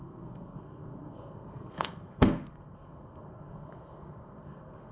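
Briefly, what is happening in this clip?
Practice skateboard deck knocking against cardboard on the ground during butters and spins.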